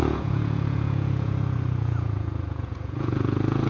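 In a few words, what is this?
motorcycle engine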